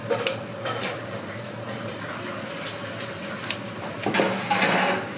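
Kitchen clatter of dishes and utensils: scattered clinks and knocks, with a denser burst of clattering about four seconds in, over a steady low hum.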